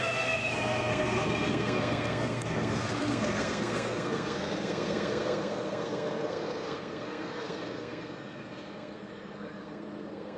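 BNSF diesel locomotive at the rear of a loaded coal train passing by, its engine drone and whine dropping a little in pitch as it goes past, then fading steadily as the train moves away.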